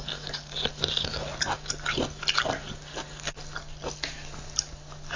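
Close-miked biting and chewing of raw shellfish slices: a continuous run of wet, squishy mouth clicks and smacks.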